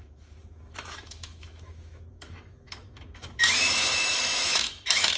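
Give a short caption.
Cordless impact wrench hammering in about a dozen short bursts.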